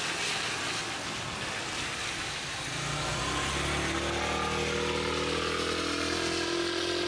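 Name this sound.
motor vehicle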